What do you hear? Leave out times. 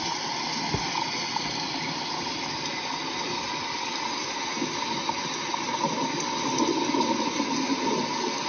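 Steady rushing noise, like running water, with a few light knocks as the cardboard model boxes are handled.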